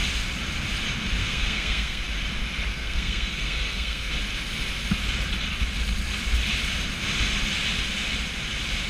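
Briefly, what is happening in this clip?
Skis hissing and scraping over wet, heavy spring slush, with wind buffeting the microphone.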